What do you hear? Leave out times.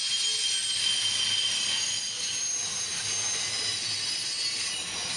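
Double-stack intermodal container cars of a freight train rolling past close by, their steel wheels squealing in several high, shifting tones over a steady rumble and rattle.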